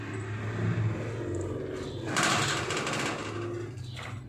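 Scratchy rustling of a cat rubbing its face and cheek against the plastic bristles of a wall-mounted self-grooming brush, with one loud scrape about two and a half seconds in, over a steady low hum.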